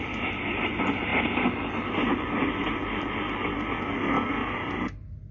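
Hissing, crackling static played back from a Tascam DR-05 digital recorder through a small Altec Lansing portable speaker. It is a paranormal ghost-box or EVP recording answering the question asked of the photo. It cuts off abruptly about five seconds in, when playback is stopped, leaving a faint hum.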